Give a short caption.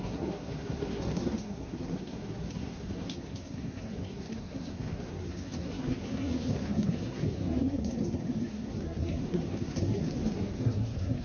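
Thunderstorm: steady rain hiss with scattered drop ticks.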